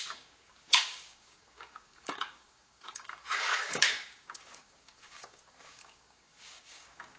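Plastic reverse osmosis filter housing and its housing wrench being handled: a few scattered knocks and clicks, the sharpest about half a second in, with a short rustle about three and a half seconds in.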